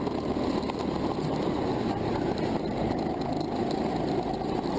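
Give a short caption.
Go-kart engine running hard through a race lap, heard from a camera mounted on the kart, its pitch rising and falling a little with the corners over a constant rumble.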